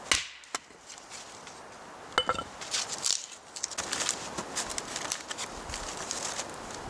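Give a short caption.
Axe splitting firewood on a chopping block.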